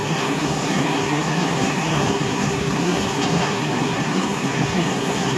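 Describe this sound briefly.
JCB 3DX backhoe loader's diesel engine running loudly and steadily while its backhoe arm digs into earth.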